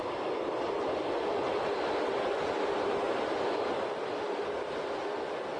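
A train running, heard as a steady rushing rumble that builds in the first second, holds, and eases slightly near the end.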